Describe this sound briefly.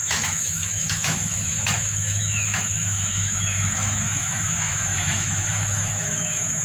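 A steady, high-pitched insect drone, cricket-like.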